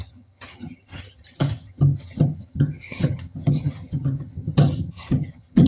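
A run of soft, irregular thumps with some rustling, sparse at first and then about two or three a second from about a second in.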